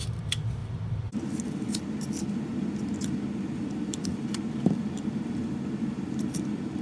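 Utility knife blade cutting through hair wrapped around a vacuum brush roll: scattered short scraping clicks over a steady background hum.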